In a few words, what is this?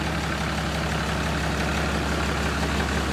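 diesel engine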